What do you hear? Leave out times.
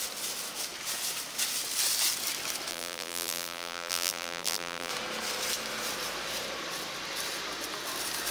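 Thin plastic bags crinkling and rustling in short bursts as portions of sundae and offal are bagged by hand, over a steady noise bed.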